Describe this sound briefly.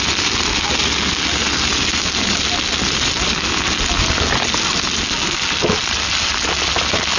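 Okonomiyaki frying in a hot iron pan: a steady sizzle with many small pops.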